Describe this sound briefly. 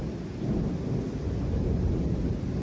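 Steady rain falling.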